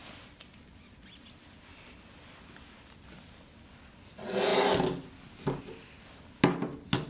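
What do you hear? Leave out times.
Handling noise from a multiparameter water-quality probe being picked up and moved.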